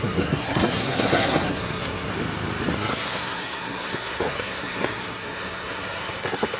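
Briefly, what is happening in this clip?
Wind buffeting the microphone of a moving vehicle, with its running engine underneath.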